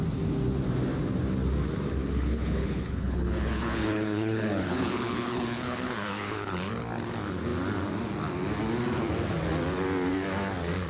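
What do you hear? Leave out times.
Several motocross dirt bikes racing on a dirt track, their engines revving hard and overlapping, rising and falling in pitch with throttle and gear changes as they pass.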